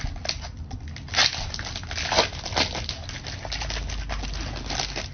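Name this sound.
booster pack wrapper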